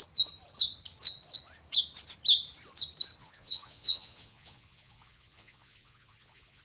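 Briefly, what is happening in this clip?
Caged selendang biru, a blue flycatcher, singing in full voice.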